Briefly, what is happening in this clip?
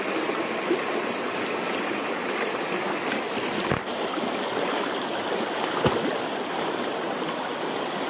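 Shallow river rushing steadily over rocks, with a few faint knocks.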